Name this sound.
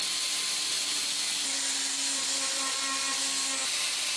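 power tool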